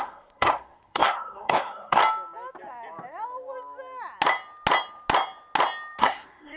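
Revolver fired at steel targets: ten shots in two quick strings of five, about half a second apart, with a pause of about two seconds between the strings. Each shot is followed by the ringing clang of a steel plate being hit.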